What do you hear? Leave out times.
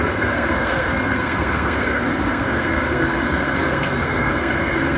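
Steady roar of a propane burner running under a pan of soup.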